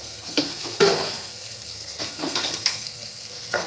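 A spoon stirring and scraping thick curry gravy in an open aluminium pressure cooker, heard as four or five separate short scrapes and clinks.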